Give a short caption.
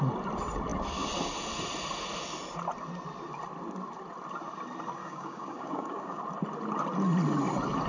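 Scuba regulator breathing underwater.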